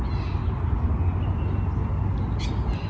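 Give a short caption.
A steady low rumble, like wind on the microphone.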